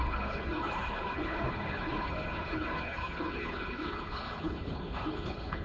大龍峒保安宮, Taipei City - Walking in the temple
Walking in the temple, Traffic sound, sound of birds